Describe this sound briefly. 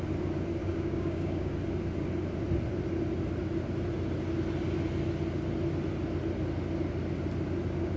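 Double-decker bus running along a city street, heard from inside the passenger saloon.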